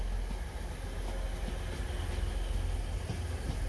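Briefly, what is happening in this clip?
Train running with a steady, heavy low rumble, with short faint tones coming and going over it.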